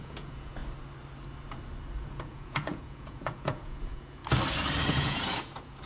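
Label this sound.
cordless screwdriver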